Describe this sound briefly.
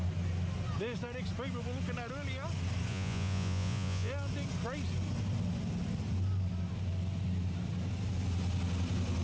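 Supercharged V8 of a 1957 Chevrolet sedan rumbling steadily as it drives past in slow street traffic, with voices of people around.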